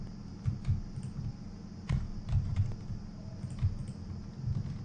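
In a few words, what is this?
mouse clicks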